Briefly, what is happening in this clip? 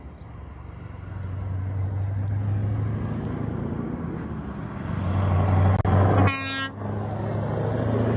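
Heavy lorries' diesel engines passing one after another at low speed, each a low drone that swells and fades.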